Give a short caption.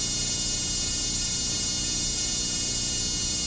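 Steady static hiss from blank analog videotape, strongest in the high treble, with a faint low hum underneath.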